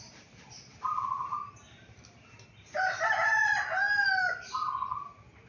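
A rooster crows once, loudly, for about a second and a half, starting about three seconds in. Before and after it, a zebra dove (perkutut) gives short pulsing coos, about a second in and again near the end.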